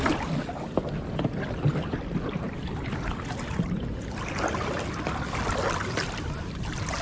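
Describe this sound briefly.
Water sloshing and splashing around the legs of someone wading with a crab dip net.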